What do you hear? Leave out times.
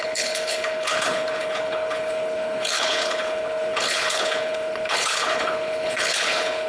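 Socket ratchet tightening a lock nut on a steel bolt.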